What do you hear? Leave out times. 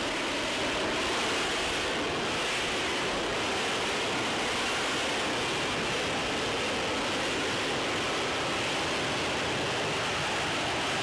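F-35B Lightning II hovering in vertical-landing mode on its F135 jet engine and lift fan: a loud, steady jet roar.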